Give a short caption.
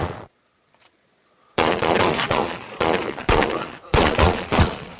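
Film gunfire.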